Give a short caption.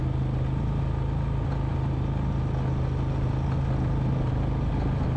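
Honda Recon 250 ATV's single-cylinder four-stroke engine running steadily at an even low pace, with the rattle and crunch of riding over a rocky gravel trail.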